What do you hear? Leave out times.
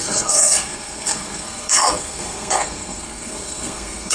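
Metal spoon scraping and clinking against a metal kadai as noodles are stir-fried, over a steady sizzle.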